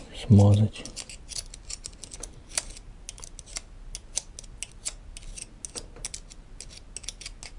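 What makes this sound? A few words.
gears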